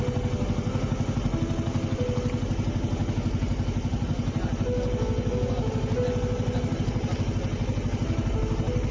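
Small boat engine running steadily, a rapid even chugging.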